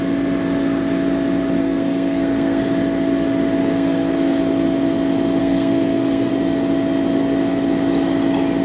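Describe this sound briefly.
Reef aquarium equipment running: a steady electric hum and whir of pumps with a constant low drone and an even hiss, unchanging throughout.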